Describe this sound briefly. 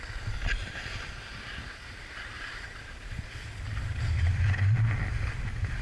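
Skis sliding and scraping over snow, with wind rumbling on the camera microphone.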